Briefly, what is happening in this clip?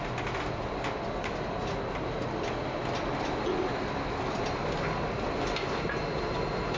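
Steady mechanical rumble and hum inside the ferry M/V Matanuska running through rough seas.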